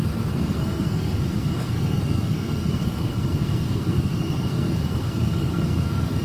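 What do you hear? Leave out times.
Steady low rumble of jet engines and airflow heard inside a Boeing 777-200's cabin during descent, with faint steady whine tones riding above it.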